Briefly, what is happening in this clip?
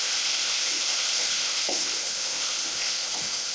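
Chopped onions and green chillies sizzling in hot oil in a pot as they fry toward brown, stirred with a slotted spatula that now and then taps and scrapes the pan. The sizzle fades slowly.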